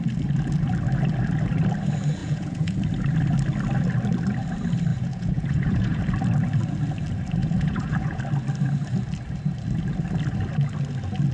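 Muffled underwater rumbling and bubbling heard through a GoPro's waterproof housing. Near the end there are two short splashing bursts as the camera breaks the water's surface.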